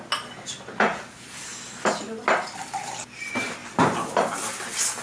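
Ceramic plates, bowls and a glass being set down on a wooden table: a string of clinks and knocks, with a short ring from one of them about halfway through.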